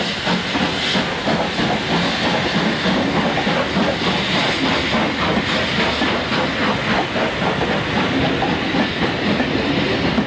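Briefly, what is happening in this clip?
GWR pannier tank steam locomotive pulling away with a hiss of steam and a steady beat of exhaust chuffs that slowly quickens.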